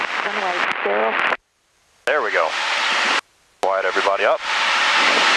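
Indistinct speech over an aircraft headset intercom, cutting in and out as the squelch opens and closes; while it is open, engine and cabin noise come through behind the voice, and near the end it stays open on that noise alone.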